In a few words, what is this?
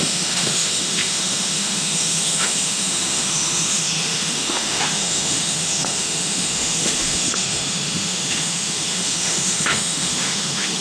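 outdoor ambience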